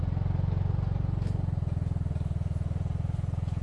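Motorbike engine running at low revs: a steady, evenly pulsing low putter.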